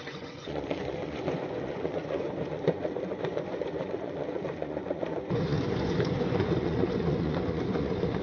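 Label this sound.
meat grinder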